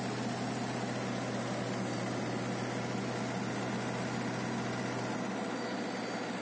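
Mahindra 585 tractor's diesel engine idling steadily, heard from the driver's seat, its low hum easing slightly about five and a half seconds in.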